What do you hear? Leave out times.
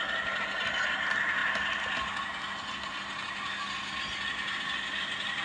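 Model container wagons rolling along the layout's track: a steady rattling running noise with a few faint clicks.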